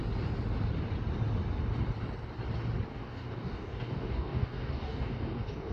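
Steady rumble of a freight train of bogie tank wagons rolling over the station pointwork, easing a little about halfway through.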